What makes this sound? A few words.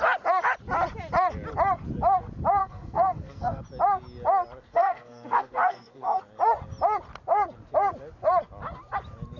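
sled dogs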